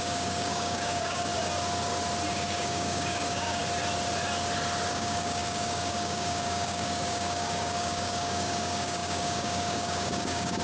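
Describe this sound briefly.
Low steady hiss with a constant faint tone.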